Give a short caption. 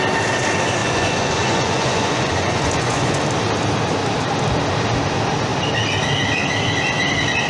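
Malpensa Express electric train running into an underground platform: a low rumble of the moving carriages.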